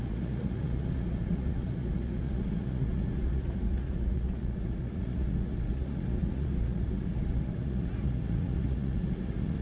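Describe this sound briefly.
Steady low rumble of cabin noise inside a Boeing 777-200 taxiing on the ground, its jet engines running at low taxi power.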